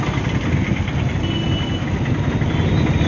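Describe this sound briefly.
Motorcycle engine running steadily under a rider carrying a pillion passenger through street traffic, with road rumble. Several short vehicle horn toots sound along the way.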